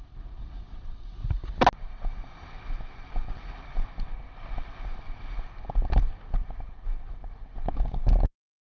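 Wind buffeting an action camera's microphone and water rushing past a windsurf board planing over chop, with sharp slaps as the board hits the waves, the loudest about one and a half seconds in. The sound cuts off abruptly to silence near the end.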